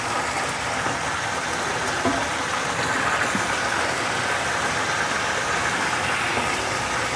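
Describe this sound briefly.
Raw chicken pieces sizzling as they go into hot ghee and browned onions in an aluminium pot.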